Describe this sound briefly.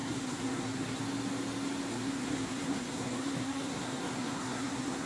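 LK Machinery TC-1200 vertical CNC drill-tap center running in rigid tapping mode.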